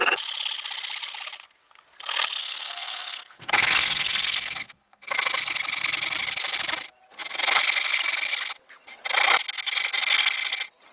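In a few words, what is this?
hand saw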